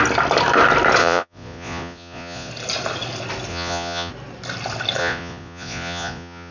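Chopped vegetables and washed toor dal tipped from a steel bowl into a pressure cooker, a dense run of small knocks and rattles that stops abruptly after about a second and a half. Then water poured into the cooker, splashing in several uneven pours.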